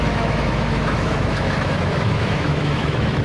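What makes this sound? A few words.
truck engine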